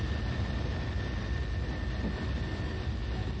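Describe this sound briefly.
Lockheed SR-71 Blackbird's Pratt & Whitney J58 jet engines running at high power.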